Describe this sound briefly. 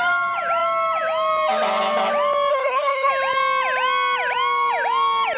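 Fire truck siren.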